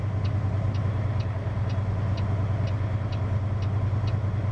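Semi truck's diesel engine running steadily inside the cab as the truck rolls slowly, with a turn signal clicking about twice a second.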